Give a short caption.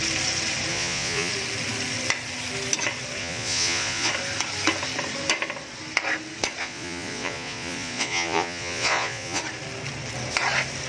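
Chicken pieces sizzling in soy sauce in a wok, with a spatula scraping and clicking against the pan as they are stirred.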